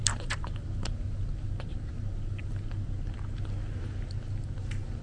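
Baby monkey suckling milk from a feeding bottle: small wet sucking clicks, bunched together near the start and then scattered, over a steady low hum.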